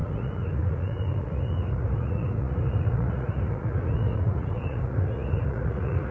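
Jet aircraft engines rumbling steadily at a distance, growing louder near the end.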